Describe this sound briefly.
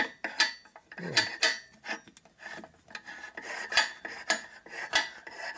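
Irregular metal clinks and scraping as a distributor is worked into its bore in a knucklehead engine case and turned, metal rubbing on metal against a compressed O-ring.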